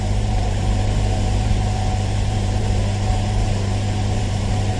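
Steady low electrical hum with even background hiss: the recording's noise floor, with no other sound.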